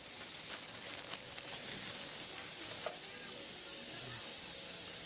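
New York strip steaks sizzling on a charcoal grill grate: a steady, even hiss.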